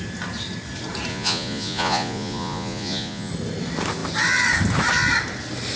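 A crow cawing twice, two harsh calls back to back about four seconds in. A sharp click comes about one and a half seconds in.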